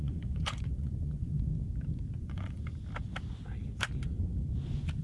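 Wind buffeting the microphone in a heavy, uneven low rumble, with scattered sharp clicks and ticks; the sharpest come about a second in and again near four seconds.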